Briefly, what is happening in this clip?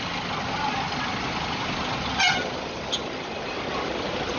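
A vehicle horn gives one short, loud honk, over the steady running of bus engines.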